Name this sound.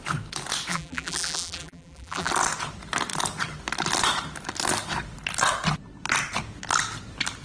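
slime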